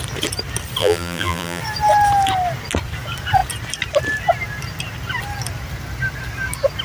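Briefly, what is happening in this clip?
Grey francolin giving faint, scattered short chirps and soft whistled calls, one of them a longer falling whistle, over a low steady rumble.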